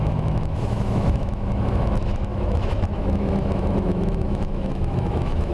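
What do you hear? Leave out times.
Scania OmniCity single-deck bus under way, heard from inside the passenger cabin: steady diesel engine and road noise.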